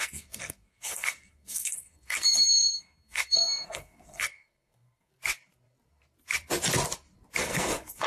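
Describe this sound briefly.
A run of close-miked household handling sounds: short taps and rustles.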